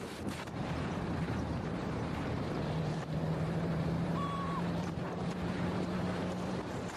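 Motorcycle engine running steadily at cruising speed, with wind rushing over the microphone. A short high tone sounds about halfway through.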